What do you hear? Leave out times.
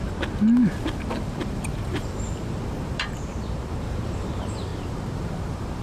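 Scattered light clicks and clinks of chopsticks and metal tableware being set down and handled.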